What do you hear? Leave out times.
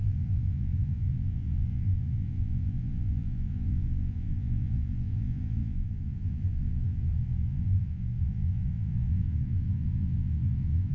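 John Deere S670 combine running steadily while harvesting corn with an 8-row corn head, heard from inside the cab as a low, even rumble.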